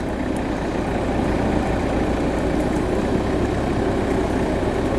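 Engine of a modified off-road trial truck running at low, steady revs as it crawls forward through swampy grass.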